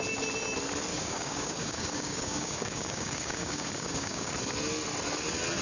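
Bajaj Pulsar 200 motorcycle's single-cylinder engine running at steady throttle while the bike is held in a wheelie, with wind rushing over the microphone. The engine's pitch wavers a little near the end.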